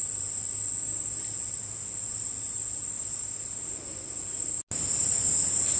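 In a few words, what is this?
insects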